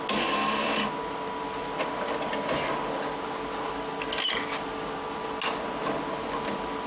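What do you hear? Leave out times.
Sony DAT deck's cassette transport mechanism working.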